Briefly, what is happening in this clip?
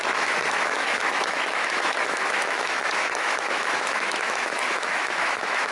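Audience applauding steadily, a sustained ovation.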